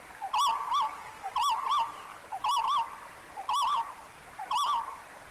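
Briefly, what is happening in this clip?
A barbet calling.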